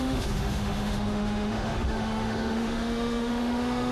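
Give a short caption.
Citroën Saxo A6 rally car's engine heard from inside the cockpit, held at high revs at full attack.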